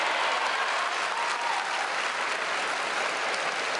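Large arena crowd applauding, a dense, steady din of clapping.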